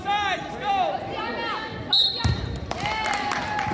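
Wrestling shoes squeaking on a gym wrestling mat: a run of short, sharp squeaks, then a brief high tone and a heavy thud about two seconds in as the wrestlers scramble.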